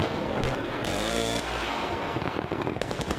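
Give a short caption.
Sustained rapid gunfire mixed with rounds exploding on target.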